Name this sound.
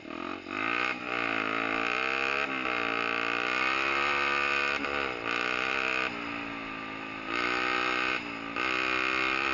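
motorcycle engine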